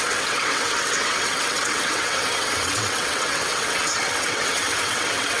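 A wok of catfish braising in soy sauce, simmering on a gas stove: a steady, even hiss.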